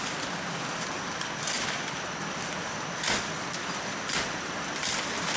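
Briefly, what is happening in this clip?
Knife blade chopping at tree branches.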